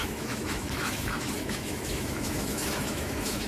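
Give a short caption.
Close-miked eating sounds: chewing and mouth smacks.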